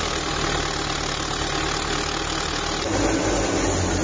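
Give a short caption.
Tractor diesel engine running steadily under load while belt-driving a wheat thresher.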